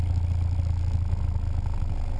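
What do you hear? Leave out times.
Motorcycle engine running steadily while riding, a low steady rumble.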